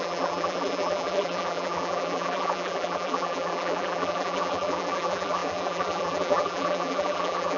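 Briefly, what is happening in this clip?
OH-58 Kiowa helicopter in flight, its turbine and rotor running at a constant steady pitch: an even hum with a higher whine over a wash of noise, unchanging throughout.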